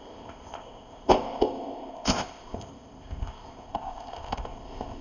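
Vinyl wrap film and a plastic squeegee being handled on a van panel: a few sharp crackling snaps of the film, the loudest in the first half, with lighter rustling and rubbing between.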